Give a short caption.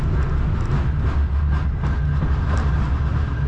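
KTM-19 (71-619KT) tram running at a steady speed, heard from inside the car: a steady low rumble of wheels on the rails and running gear, with scattered clicks.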